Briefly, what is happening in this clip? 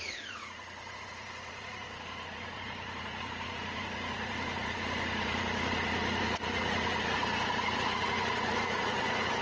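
2011 Triumph Street Triple 675's inline three-cylinder engine idling steadily.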